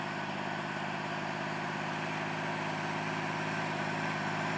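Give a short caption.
John Deere 8200 tractor's six-cylinder diesel engine running steadily, with a thin high whine over it, getting steadily louder as the tractor draws near.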